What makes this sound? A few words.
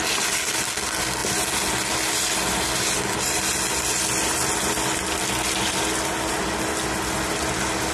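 frying chicken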